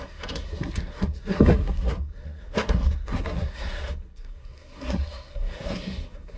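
Handling noise as a small plastic 12 V pump and its hoses and wires are shifted and pressed into place in a fiberglass compartment: irregular knocks, rubs and scrapes, the heaviest about one and two and a half seconds in.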